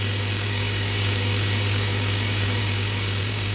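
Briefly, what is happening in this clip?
Belt grinder running steadily with a strong hum while a red cedar handle scale is ground against the belt.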